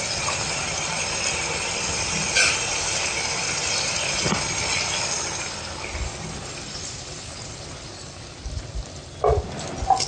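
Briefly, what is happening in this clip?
A pan and spoon clatter.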